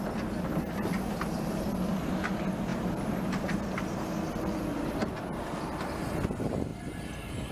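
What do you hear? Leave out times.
Translohr rubber-tyred tram passing at close range, its electric drive humming steadily over the rolling noise of the tyres, with scattered light ticks.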